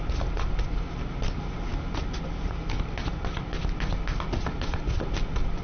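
A deck of cards shuffled by hand: a quick, irregular run of light card slaps and clicks.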